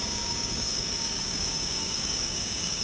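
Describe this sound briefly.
Tornado GR4's RB199 jet engines running on the ground with a steady whine.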